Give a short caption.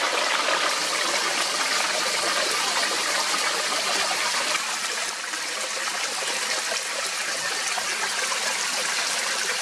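Shallow mountain stream at low flow, trickling and babbling steadily over rocks.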